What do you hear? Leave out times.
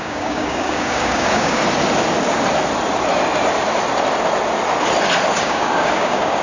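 Electric commuter train running along the tracks.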